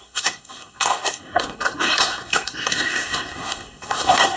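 Light clicks and rustling of a perfume box being handled and opened by hand, with a short stretch of soft scraping in the middle.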